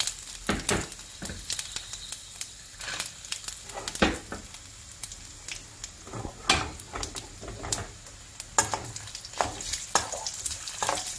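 Cumin seeds, black pepper, ginger and cashews frying in hot ghee in a steel kadai, sizzling and crackling steadily. A metal spoon clinks and scrapes against the pan as it stirs.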